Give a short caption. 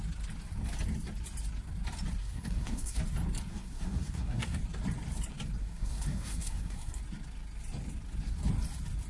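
Nissan tipper truck driving over a rough, rocky dirt track: a steady low engine rumble with frequent knocks and rattles as the truck jolts over the ruts.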